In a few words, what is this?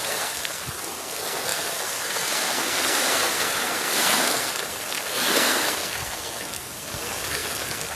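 lapping waves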